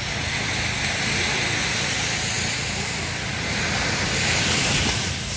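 Small waves washing onto a sandy shore, a steady rush that swells to its loudest about four and a half seconds in, with wind rumbling on the microphone.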